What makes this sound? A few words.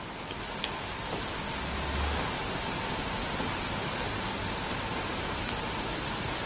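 lamp handling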